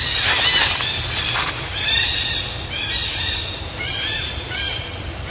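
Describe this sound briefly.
High-pitched animal calls, short squawks and chirps.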